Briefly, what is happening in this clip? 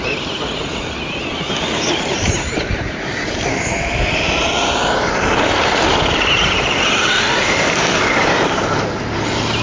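1/10-scale radio-controlled stadium trucks racing: several small motors whining, rising and falling in pitch as they accelerate, brake and pass.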